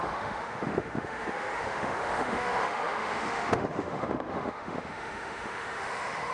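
Road traffic driving past: cars, SUVs and a small shuttle bus, a steady noise of tyres and engines on the road. A sharp click stands out about three and a half seconds in.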